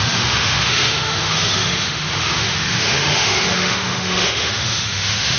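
Engines of several demolition derby cars running and revving together, a loud, steady mix with pitch rising and falling in the middle.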